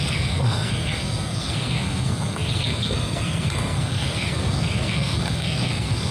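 Outdoor wildlife chorus: high, falling chirps repeating two or three times a second over a steady hiss, with a few faint clicks.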